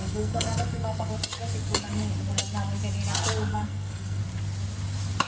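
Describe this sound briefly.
Squid sizzling in a stainless steel pan while a metal utensil stirs it, scraping and clicking against the pan many times.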